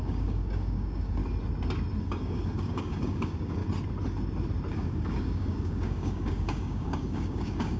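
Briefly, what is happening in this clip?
Escanaba & Lake Superior Railroad freight train passing at close range.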